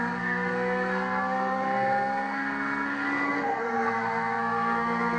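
Race car engine heard from inside the cockpit, accelerating hard on track: its pitch climbs steadily, drops at an upshift about three and a half seconds in, then climbs again in the next gear.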